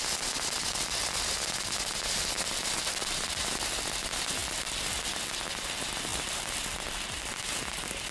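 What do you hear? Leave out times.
Komet Feuerdrache hand fountain, a small class 1 spark fountain, burning.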